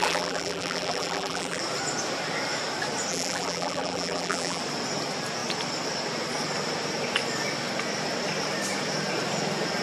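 Steady high-pitched drone of insects in tropical forest undergrowth, with a few faint scattered clicks.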